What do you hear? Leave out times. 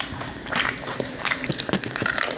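Close-miked crunching and chewing of fuchka (pani puri): crisp hollow fried puri shells, dipped in mint water, cracking between the teeth in many quick sharp crunches.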